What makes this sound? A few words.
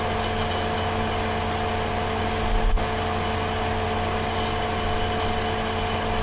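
hum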